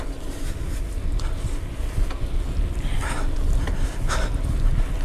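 Wind buffeting the microphone with tyre rumble on wet asphalt from a mountain bike coasting downhill at speed, broken by a few short clicks and rattles.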